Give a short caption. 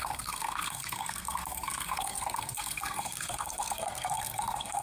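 Milk pouring in a steady stream from a carton spout into a glass measuring jug, splashing continuously onto sugar and agar powder as the jug fills.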